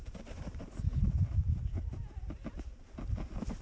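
Plastic sledge sliding over packed snow: an irregular run of scraping and crunching over a low rumble, loudest about a second in, with boots dragging in the snow.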